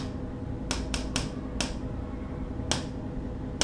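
A stylus tapping an interactive whiteboard's screen: about seven short, sharp taps spaced unevenly while an on-screen timer is set and started.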